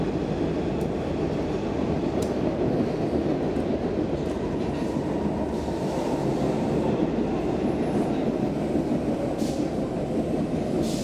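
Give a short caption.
Stockholm Metro C14 subway car running through a tunnel, heard from inside the car: a steady, loud rumble of wheels on rail and running gear, with a few faint clicks.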